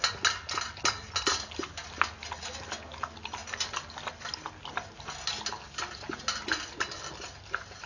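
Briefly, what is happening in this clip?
Puppy lapping water from a stainless steel bowl.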